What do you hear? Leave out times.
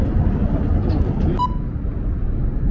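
City street ambience: a steady low rumble of traffic.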